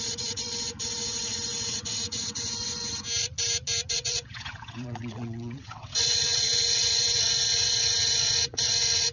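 Backpack electrofishing shocker buzzing as its probes are energised in the water, a steady high electric buzz over a constant hum. It cuts out and comes back several times as the trigger is pressed and released: a pause about four to six seconds in, a long loud stretch after it, then quick on-off breaks near the end.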